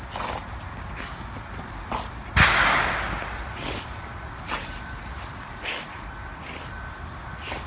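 A dog's paws thudding on grass, in uneven single steps, as it runs about with a rope toy in its mouth. There is a steady low rumble throughout and a single louder thump about two and a half seconds in.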